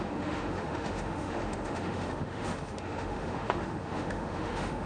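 Boat outboard motors idling steadily with a low hum and a constant noise, broken by scattered light clicks and one sharper knock a little before three and a half seconds in.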